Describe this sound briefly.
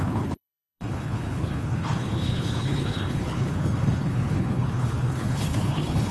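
Steady road traffic rumble from passing vehicles.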